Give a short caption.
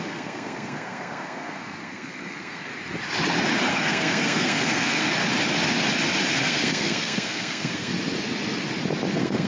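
Sea waves breaking and washing up a pebble beach.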